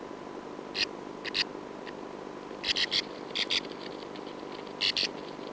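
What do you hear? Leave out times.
A sand martin's feet scraping and scratching at sand inside its nest burrow, in short scratchy strokes that come in quick bursts of one to five, over a steady hum.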